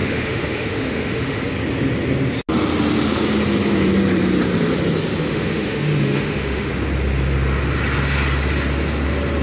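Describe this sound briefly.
Street traffic: motor vehicles driving past on wet roads.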